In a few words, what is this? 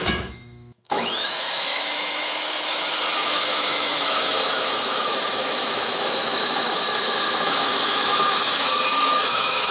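chop saw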